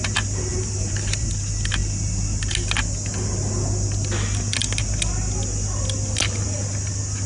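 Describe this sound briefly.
Die-cast toy cars being handled.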